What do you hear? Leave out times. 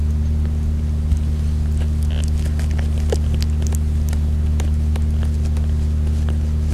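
A steady low electrical hum, with faint, quick wet clicks scattered throughout as a newborn kitten suckles on a fingertip.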